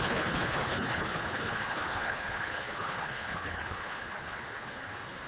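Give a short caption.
Model Rafale B jet's small TJ74 turbine heard from its onboard camera: a loud, steady rushing roar of engine and airflow with a thin whine, fading gradually.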